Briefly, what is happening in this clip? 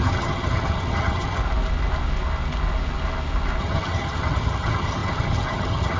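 WM210V variable-speed bench lathe running steadily with its motor and spindle turning a chuck holding a threaded rod.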